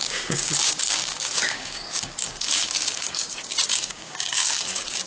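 Packaging crinkling and rustling in hands, with irregular sharp crackles, the loudest about half a second in, as a packaged drink is unwrapped and opened.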